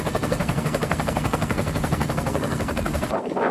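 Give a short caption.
Helicopter rotor beating rapidly and evenly over a steady low engine drone.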